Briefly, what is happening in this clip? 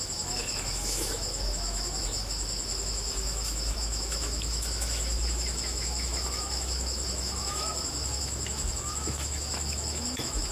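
Crickets chirring steadily at night in two high pitches, a fast even trill. Now and then a spoon clicks lightly against a ceramic soup bowl.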